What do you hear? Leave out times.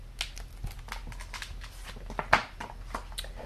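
Pages of a picture book being handled and turned.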